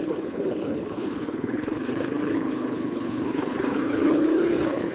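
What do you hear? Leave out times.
Yamaha Serow 225's air-cooled single-cylinder four-stroke engine at low riding speed.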